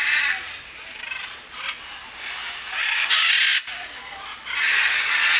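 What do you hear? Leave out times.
Several macaws squawking loudly.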